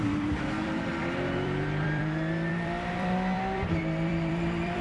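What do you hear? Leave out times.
Porsche 997 GT3 Cup's flat-six race engine heard from inside the cockpit, accelerating hard out of a corner.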